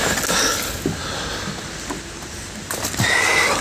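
A short breathy sniff close to the microphone about three seconds in, over faint background noise.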